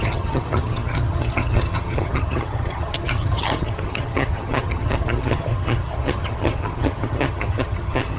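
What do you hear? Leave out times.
Close-miked chewing and wet mouth clicks of a man eating rice and mackerel tuna by hand, with many short clicks and smacks over a steady low hum.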